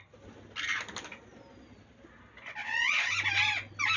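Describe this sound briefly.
Rose-ringed parakeet chattering in rapid bursts of squawks and screechy calls.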